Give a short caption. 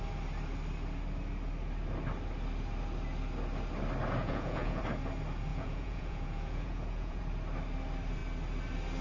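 Volvo EC950E crawler excavator's diesel engine running steadily under load, with rock crunching and scraping as the bucket digs into the rock pile.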